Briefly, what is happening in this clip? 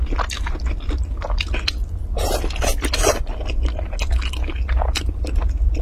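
Close-miked eating sounds: a person chewing and crunching food in a dense run of wet crackles and clicks.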